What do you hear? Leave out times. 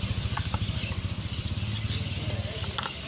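A motorcycle engine running past on the road and fading as it moves away.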